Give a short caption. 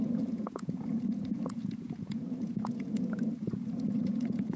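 Underwater sound picked up by a submerged camera in shallow sea water.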